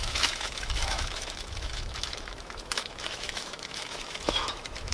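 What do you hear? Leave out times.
Small plastic packet crinkling as it is handled and worked at by hand while someone struggles to open it, with scattered small clicks and taps.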